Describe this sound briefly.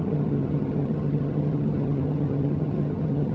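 Steady cabin noise inside an Airbus A319-100 in flight: the low, even drone of the engines and the rush of air over the fuselage, heard from a window seat over the wing.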